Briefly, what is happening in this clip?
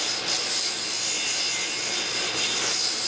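Vintage Atlas table saw cutting wood over the steady rush of a shop vacuum drawing sawdust from the saw's sealed base through a hose. The sound swells and eases several times as the cuts go on.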